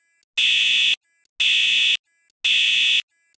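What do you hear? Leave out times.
Fire alarm sounding loud, high-pitched beeps in the temporal-three evacuation pattern.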